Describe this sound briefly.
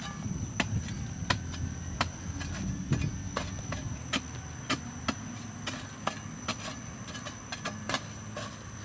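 Long-handled metal digging blade chopping into a mound of hard, dry earth.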